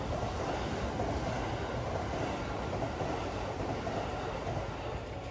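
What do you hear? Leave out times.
Kintetsu passenger train passing the station.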